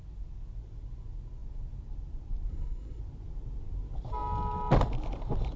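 Low road and engine rumble inside a moving car. About four seconds in, a car horn sounds briefly, and it is cut off by a loud crash impact about four and a half seconds in, followed by a few smaller knocks and rattles.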